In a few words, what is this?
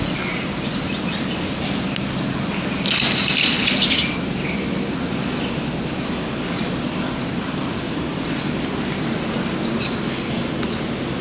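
bird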